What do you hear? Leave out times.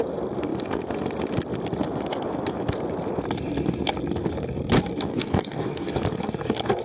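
Mountain bike descending a dirt singletrack at speed. Wind noise roars steadily on the camera's microphone, and the bike rattles and clatters over the trail with frequent sharp knocks.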